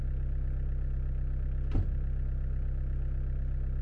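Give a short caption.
Excavator's diesel engine idling steadily.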